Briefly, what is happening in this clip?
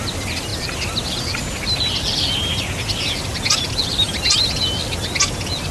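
A nightingale singing a busy, varied run of chirps, whistles and rapid trills over the steady rush of a waterfall.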